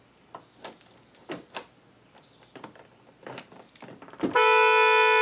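Light clicks and scrapes of a metal key working in a car door's lock cylinder. About four and a half seconds in, the car horn sounds one loud steady blast lasting about a second: the anti-theft alarm, triggered by unlocking the armed car with the key.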